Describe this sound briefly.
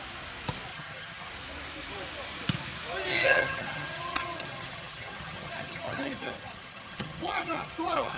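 Voices of footballers and spectators calling and shouting across an outdoor pitch during play, with a few sharp thumps of the ball being kicked.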